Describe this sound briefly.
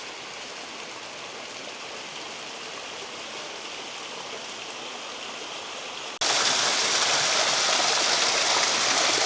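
A mountain stream rushing steadily.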